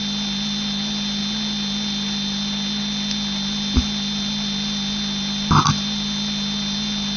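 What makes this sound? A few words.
room tone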